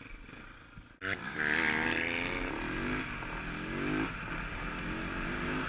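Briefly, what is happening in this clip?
Enduro motorcycle's single-cylinder four-stroke engine heard from the rider's helmet, with loose stones clattering and scraping under the wheels.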